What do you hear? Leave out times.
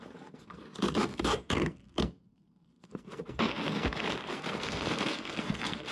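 Brown packing paper crinkling as it is crumpled and stuffed into a cardboard box around a fishing reel, in two long stretches. Before them come a few sharp knocks, and after them lighter rustles and clicks as the box is handled.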